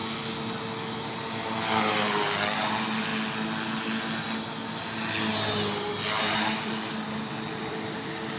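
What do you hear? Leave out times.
T-Rex 450 electric RC helicopter in flight: a steady high-pitched motor whine over the chop of the spinning rotor blades. The sound swells and changes pitch several times as the helicopter swoops past.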